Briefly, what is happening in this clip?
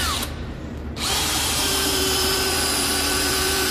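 Cordless drill driving 3- to 4-inch screws into stacked 2x10 wood boards, in several separate runs.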